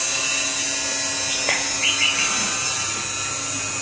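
A small electric motor's steady, faint hum with a light buzz, and a soft click about one and a half seconds in.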